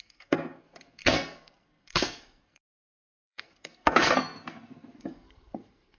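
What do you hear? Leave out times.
Metal parts of a dismantled vacuum cleaner motor (armature, steel bracket, stator housing) being handled, knocked together and set down on a wooden desk: irregular clusters of sharp knocks and clinks with quieter gaps between them.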